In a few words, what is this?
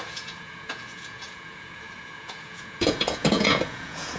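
pressure cooker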